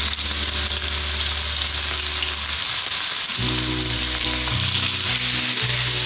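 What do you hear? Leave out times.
Chicken thighs sizzling in hot oil in a nonstick frying pan as they are seared.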